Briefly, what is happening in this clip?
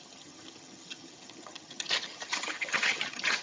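Cardboard boxes and packaging being handled and rummaged through by hand.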